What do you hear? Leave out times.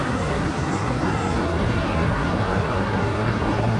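Steady outdoor background noise with a low rumble, and a few faint high chirps.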